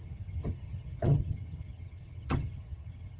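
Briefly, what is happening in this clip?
Five scattered knocks over a quiet background.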